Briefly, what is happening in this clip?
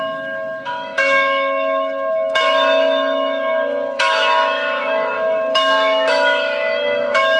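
Three church bells tuned in A, cast by Angelo Bianchi in 1945, rung a distesa: swinging full circle.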